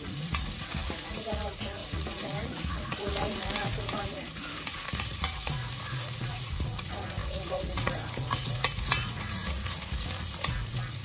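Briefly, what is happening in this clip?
Sliced onion and ginger sizzling in hot oil in a pot, sautéing toward golden, while a wooden spoon stirs them with occasional scrapes and taps against the pot.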